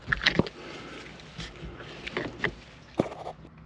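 Handling noise of a liner insert being worked in a car's interior storage compartment: a few light clicks and knocks, scattered and irregular.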